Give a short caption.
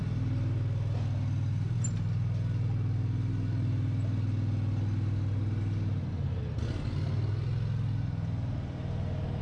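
Kubota SVL75-3 compact track loader's diesel engine running steadily.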